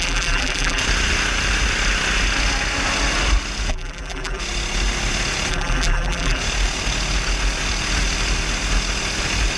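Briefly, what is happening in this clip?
390cc single-cylinder kart engine running hard at racing speed, heard from the driver's seat, with wind rumbling on the microphone.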